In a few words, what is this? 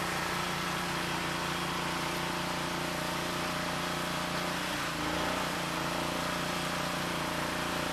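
snow blower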